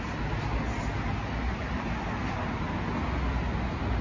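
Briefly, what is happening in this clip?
Street traffic noise, with a motor vehicle approaching and passing close.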